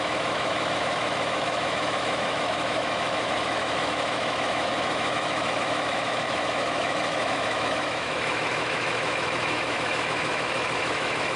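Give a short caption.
Ford 9600 tractor's 6.6-litre six-cylinder diesel engine running steadily at low revs as it pulls a trailer at walking pace, growing gradually louder as the tractor draws nearer.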